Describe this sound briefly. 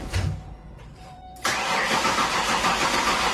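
A 2008 Ford Explorer's 4.0-litre SOHC V6 starting and running.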